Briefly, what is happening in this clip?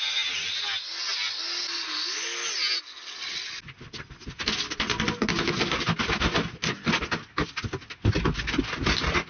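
Clatter, scraping and knocking as an old washing machine drum is handled and taken apart.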